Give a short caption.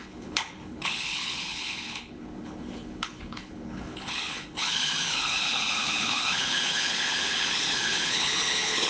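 Cordless drill whining in short trigger bursts.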